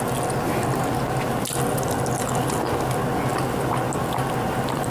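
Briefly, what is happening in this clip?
Close-miked eating sounds: chewing and mouth smacks as chicken stew and boiled cocoyam are eaten by hand, heard as scattered small clicks over a steady low background hum.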